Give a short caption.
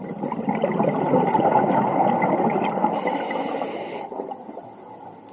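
Scuba diver's breathing heard underwater.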